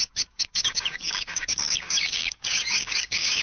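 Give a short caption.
Recorded swiftlet calling sound, the lure played at a swiftlet house to draw the birds in: a dense, continuous, high-pitched twittering chorus of many swiftlets.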